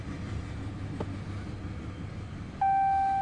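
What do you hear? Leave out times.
Loaded coal train rolling through a grade crossing: a steady low rumble of wheels on rail, heard from inside a car.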